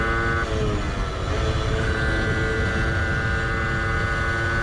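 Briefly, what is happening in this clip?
Tuned Athena 70cc two-stroke engine of a 1967 Zündapp 517 moped running at high revs under load, with heavy wind rush.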